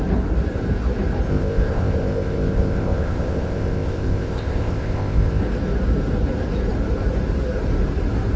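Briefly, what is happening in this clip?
Steady low rumble of a subway station, with a faint hum running through it.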